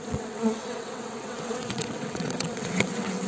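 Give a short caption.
Uruçu amarela stingless bees buzzing at an opened hive box, a steady hum from many bees of a strong colony, with a few faint clicks.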